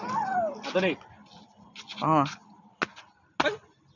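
A dog whining in several short, falling whimpers, with a few sharp clicks in the second half.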